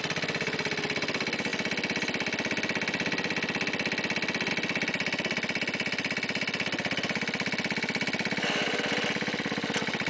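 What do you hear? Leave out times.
Wheel Horse garden tractor's small engine running steadily under way, a constant even drone with no breaks.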